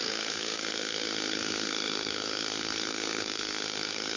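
INGCO RH10508 rotary hammer drilling into a concrete floor in hammer-drill mode, running steadily under load, then stopping abruptly near the end.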